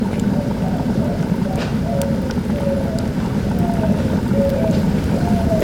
Sound effects > Objects / House appliances
Sopa de frijoles El Salvador
Sound of a pot in a kitchen cooking beans. Captured with a Zoom H5 in Ecoparque El Espino, close to San Salvador, El Salvador.
beans, cooking, el-salvador, field-recording, food, kitchen, san-salvador